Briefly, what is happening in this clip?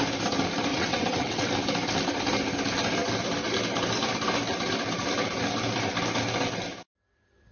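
Homemade Bedini-style pulse motor generator running while it charges a lead-acid car battery: a steady, dense, fast mechanical clatter.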